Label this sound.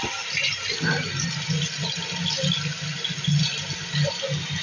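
sink faucet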